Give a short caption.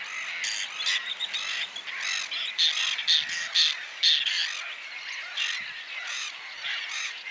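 Whiskered terns calling in the breeding season.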